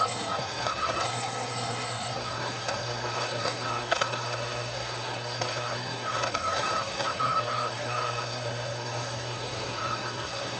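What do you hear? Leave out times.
Morse code (CW) signal received by a PreppComm DMX-40 40-meter transceiver: a single keyed tone of dots and dashes at about 15 words per minute, coming in stretches over steady band hiss, as the radio decodes it to text.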